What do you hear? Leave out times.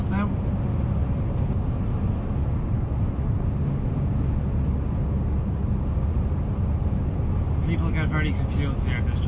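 Scania S650's V8 diesel engine running under load in the cab as the truck gathers speed. The low engine note holds steady, with short dips and shifts in level a few times that fit gear changes.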